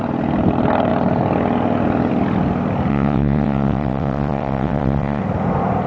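Yamaha FZ-07's parallel-twin engine running steadily while riding, with wind rushing over the microphone.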